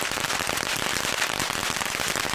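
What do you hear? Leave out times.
Crackling ground fountain (a 'Crackling Vulkan' firework) burning: a loud, dense, unbroken crackle of countless tiny pops as it sprays crackling sparks a few metres high.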